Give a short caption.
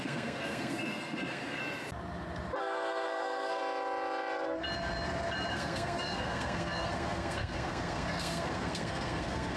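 A double-stack intermodal train rolls past with steady wheel and rail noise.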